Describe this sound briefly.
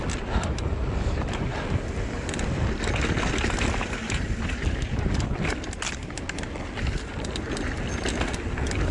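Wind buffeting the microphone and tyres rolling over dirt singletrack while riding a Trek Fuel EX 7 mountain bike downhill at speed, with frequent clicks and rattles from the bike over rough ground.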